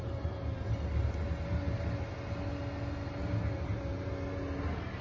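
Case CX145 excavator's diesel engine running steadily nearby: a low rumble with a steady hum over it.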